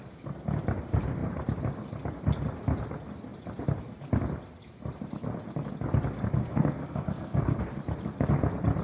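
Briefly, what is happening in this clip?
Distant fireworks display: a dense barrage of bursts whose booms run together into a rolling, thunder-like rumble.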